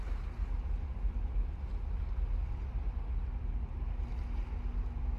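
Wind rumbling on the microphone over a faint steady hum from a large container ship moving past close by.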